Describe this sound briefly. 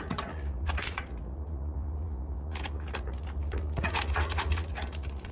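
Bursts of light metallic clicking and rattling from a mountain bike as a rider settles his weight onto it, compressing the rear suspension, over a steady low rumble.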